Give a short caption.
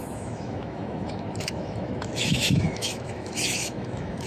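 Spinning rod cast and retrieve of a small frog lure.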